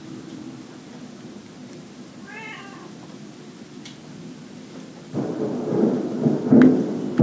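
Thunder: a low rumble sets in suddenly about five seconds in and grows, with two sharp cracks close together near the end. Before it, a faint short pitched call about two and a half seconds in.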